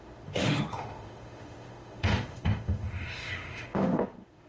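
A kitchen cupboard opened and shut, with three sharp knocks and a brief scrape as a cereal bowl is taken out and set down on the counter.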